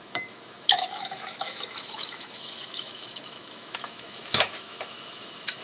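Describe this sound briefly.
A dark drink poured from a glass bottle into a drinking glass.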